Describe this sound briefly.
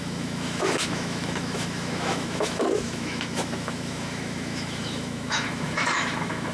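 Scattered knocks and clicks of gear and fittings being handled in a small room, over a steady low hum.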